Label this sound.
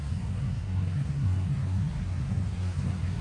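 rumble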